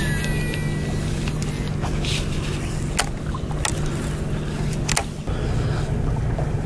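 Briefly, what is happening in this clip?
Steady low hum of the bass boat's motor running.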